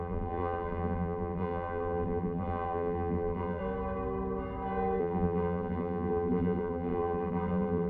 berlin: nansenstraße/reuterplatz - the city, the country & me: bells of nicodemus church and saint christopher church
recorded at a central position between nicodemus church and saint christopher church, nicodemus starts and finishes the ringing session
World Listening Day (WLD) 2011
the city, the country & me: july 18, 2011
Berlin, Germany, 18 July 2011, 18:05